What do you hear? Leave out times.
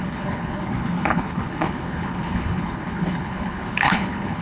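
Small plastic clicks as the Edifier TWS1 earbuds are set into their charging case.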